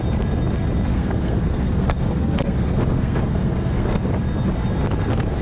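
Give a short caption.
Harley-Davidson V-twin engine running steadily at cruising speed, with wind noise buffeting the microphone.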